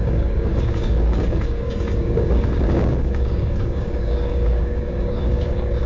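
Commuter train running: a loud, steady low rumble with a steady hum and a few faint clicks.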